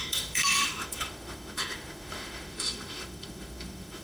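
Metal spoon and fork clinking against ceramic plates while eating: a sharp clink right at the start and another just over half a second later, then a few fainter taps and one more clink near the end.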